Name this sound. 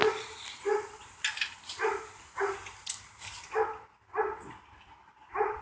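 dog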